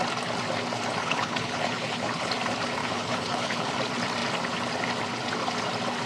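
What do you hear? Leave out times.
Garden pond waterfall running steadily, water splashing and trickling into the pond.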